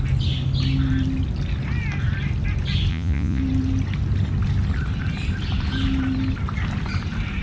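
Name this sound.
birds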